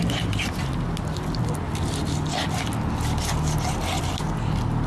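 A knife cutting raw fish flesh away from the bone: wet squishing and scraping with scattered small clicks, one sharper click about four seconds in.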